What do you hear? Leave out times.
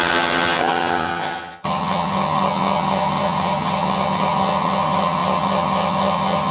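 A spray gun hissing as it sprays water-based varnish.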